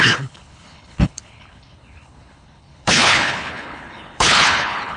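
Korsar 3 firecracker going off with two loud bangs about a second and a half apart, each trailing off in a long fading echo. A shorter, sharp crack sounds just at the start.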